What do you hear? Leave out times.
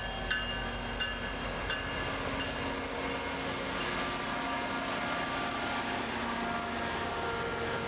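Alaska Railroad SD70MAC diesel-electric locomotives running past at slow speed with a steady low engine hum.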